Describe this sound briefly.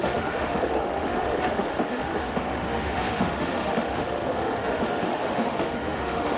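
Passenger train's locomotive horn sounding a few short toots.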